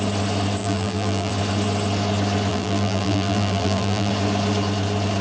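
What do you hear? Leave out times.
Myford ML7 lathe running steadily, its spindle turning a boring head with a carbide boring bar that is milling mild steel under power feed.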